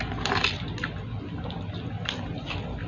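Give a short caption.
Close-up eating of fried chicken by hand.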